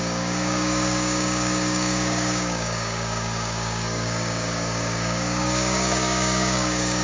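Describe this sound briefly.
Generator running with a steady hum whose pitch rises and falls back several times as its frequency is switched between about 65 and 70 hertz, the output voltage climbing and dropping with it.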